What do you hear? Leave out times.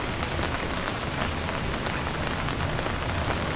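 Steady rain falling, a constant hiss dotted with many small drop ticks.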